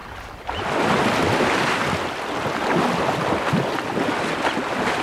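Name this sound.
water splashing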